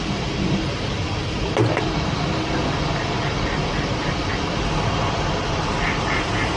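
Steady outdoor background noise, broken a little over one and a half seconds in by two sharp clicks in quick succession. Later comes a short run of about six quick, high notes.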